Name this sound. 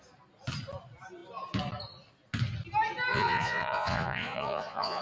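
basketball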